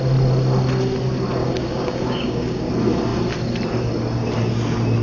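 Outdoor ambience: a steady high insect drone over a steady low hum, with faint footsteps.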